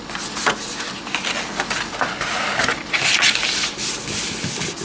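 A folded sheet of origami paper rustling and crinkling as it is opened out and pressed flat by hand, with a louder rustle about three seconds in.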